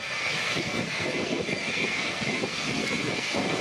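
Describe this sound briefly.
Handley Page Victor K2's four Rolls-Royce Conway jet engines running as the aircraft taxis past on the runway.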